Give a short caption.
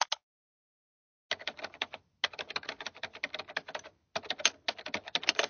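Computer keyboard typing in fast runs of keystrokes.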